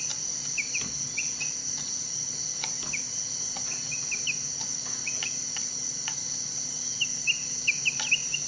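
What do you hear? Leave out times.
A steady high-pitched cricket trill, with scattered short faint peeps from young chicks and a few soft taps.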